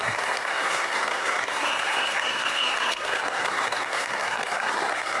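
Audience applauding steadily. A thin high tone rings over the clapping for about a second and a half, starting about one and a half seconds in.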